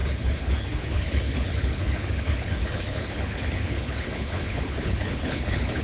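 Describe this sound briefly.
Freight cars of a long freight train rolling past at track speed: a steady rumble and clatter of steel wheels on the rails.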